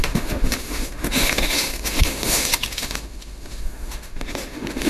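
Rustling, crinkling and tearing noises as a cardboard box and its packing are handled and opened by hand, with one sharp thump about two seconds in.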